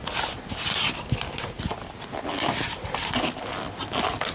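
Vortex Radian carbon fibre tripod being unfolded, its legs swung apart and handled. The sound is faint, scattered rubbing and scraping with light clicks from the leg joints.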